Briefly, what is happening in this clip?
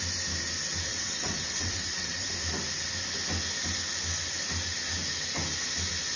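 Pressure cooker on a gas stove hissing steadily as steam escapes from its valve.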